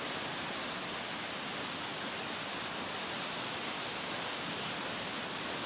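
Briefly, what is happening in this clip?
Whitewater rapids pouring down a steep bedrock slide: a steady, loud rush of water.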